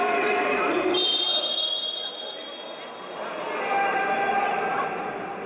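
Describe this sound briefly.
Handball referee's whistle.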